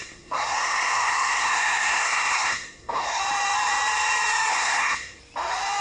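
Piglet squealing in distress while held down for castration: long, high-pitched squeals of about two seconds each, each falling slightly, broken by short pauses.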